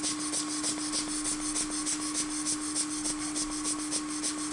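A reballed IC chip rubbed back and forth on a piece of paper in quick, even scrubbing strokes, about four a second, to clean it up. A steady hum runs underneath.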